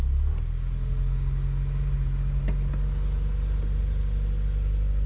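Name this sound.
car engine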